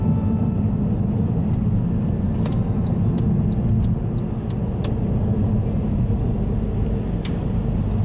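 A car driving on an expressway: a steady low rumble of tyres and engine, with a few faint sharp clicks scattered through it.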